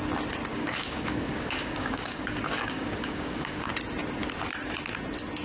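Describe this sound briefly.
Clear plastic blister packaging crinkling and crackling in irregular sharp clicks as it is pulled and peeled away from its paper card, with a steady low hum underneath.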